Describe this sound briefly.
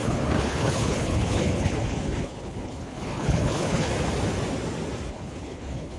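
Small waves washing onto a sandy beach, with wind buffeting the microphone.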